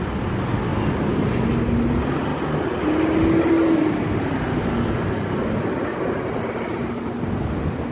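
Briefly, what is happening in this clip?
Road traffic heard from a motorcycle riding through slow city traffic: cars, a bus and the motorcycle's own engine running together as a steady rumble.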